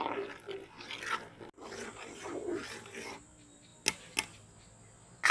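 Metal ladle stirring milk in a steel pot: two sharp clinks against the pot, then two short, loud scrapes along it about a second later. The milk is being stirred as it reduces so it doesn't catch on the bottom.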